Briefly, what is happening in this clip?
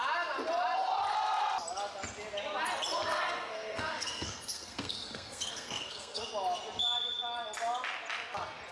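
Basketball game in a large indoor hall: the ball bouncing on the wooden court among shouting voices.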